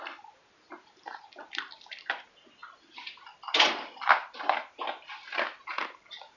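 Dog eating dry kibble from a bowl: irregular crunching and chomping, with kibble shifting in the bowl. The loudest bursts come about three and a half seconds in and again near the end.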